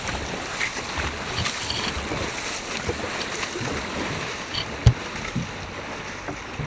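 Dragon boat paddles splashing and churning the water with a steady rushing hiss as the boat moves along, with one sharp knock about four and a half seconds in.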